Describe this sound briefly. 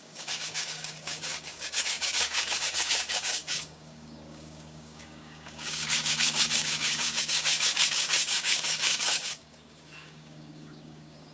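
Hand sanding on a small engine pump's cylinder head area.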